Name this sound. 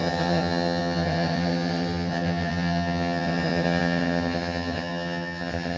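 race car engine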